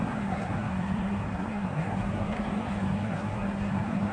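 Steady low hum with a background hiss, unchanging throughout.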